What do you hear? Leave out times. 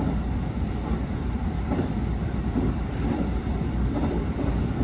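JR Central 313 series electric train running along the track, heard from inside the train: a steady rumble of wheels on rail with a few sharp clicks over rail joints.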